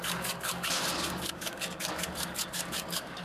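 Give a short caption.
Wood chipper running with a steady hum while a branch is fed in.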